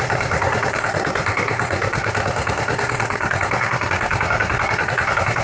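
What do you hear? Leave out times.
Lombardini LDA96 single-cylinder air-cooled diesel engine on a Pasquali two-wheel tractor, running steadily with a rapid, even knock of firing pulses while the rotary tiller works the soil. It grows gradually fainter as the tractor moves away.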